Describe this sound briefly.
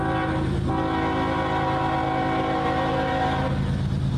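A passing train's horn sounding in long, loud blasts, three of them.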